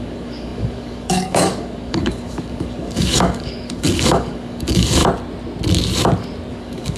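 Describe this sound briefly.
Chef's knife chopping herbs and an onion on a wooden cutting board: irregular runs of sharp knocks on the board, broken by short pauses.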